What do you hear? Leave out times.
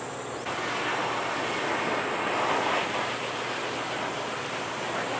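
Jet airliner engine noise mixed with wind on the microphone.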